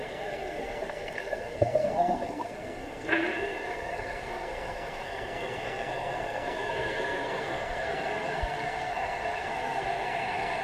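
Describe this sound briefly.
Muffled underwater sound of a swimming pool heard through a submerged action camera.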